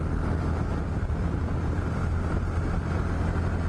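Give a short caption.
Yamaha XT 660Z Ténéré single-cylinder engine running steadily at highway cruising speed, a constant low drone, with wind rushing over the microphone.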